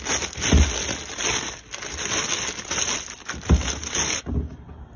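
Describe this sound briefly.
Plastic packaging crinkling and rustling as it is pulled open and off a new air filter, with a couple of low thumps.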